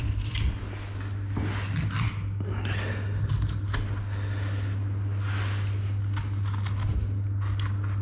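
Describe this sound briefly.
Boning knife cutting and scraping through a pork shoulder at the elbow joint to free the shank bone.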